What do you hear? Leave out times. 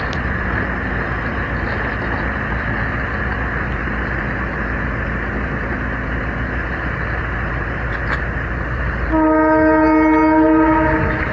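Diesel freight locomotive approaching a level crossing.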